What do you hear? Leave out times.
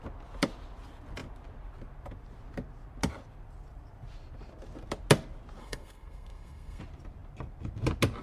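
Plastic clip-held dash panel over a tweeter being pried loose with a plastic trim tool: irregular sharp clicks and snaps of the clips and tool against the dash, about a dozen.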